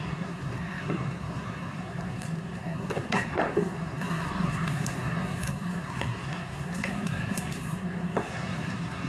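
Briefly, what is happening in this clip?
Water poured from a plastic jug onto flour in a stainless steel pot.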